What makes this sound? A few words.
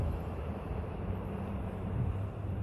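engine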